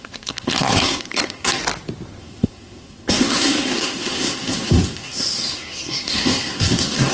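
Plastic cookie packet crinkling as it is squeezed in the hand, then quieter rustling handling noise with a soft knock about five seconds in as it is put down.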